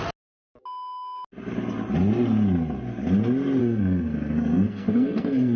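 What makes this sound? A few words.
truck engine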